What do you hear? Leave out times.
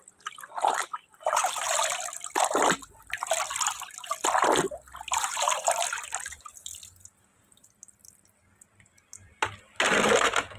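Water splashing and sloshing in irregular bursts, with two short pauses, as a plastic toy car is washed by hand in a tub of muddy water.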